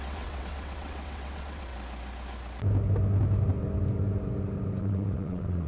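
A car moving off, a steady rushing road and wind noise that fades a little. About three seconds in, the sound switches abruptly to inside the cabin, where the engine and road noise make a steady low hum.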